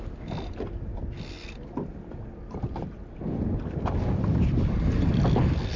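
Fishing reel clicking irregularly while a hooked grouper is played on the rod. From about three and a half seconds in, wind buffets the microphone.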